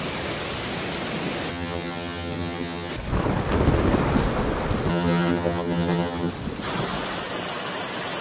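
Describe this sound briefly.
Floodwater pouring down from a subway station ceiling onto the train and platform: a loud, steady rush of water.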